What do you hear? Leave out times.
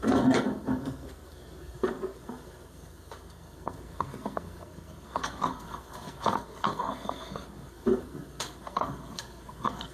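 Irregular light clicks and knocks of kitchen utensils and dishes being handled during food preparation.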